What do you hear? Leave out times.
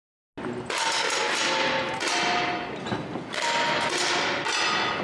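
10 m air rifle shots on an indoor range.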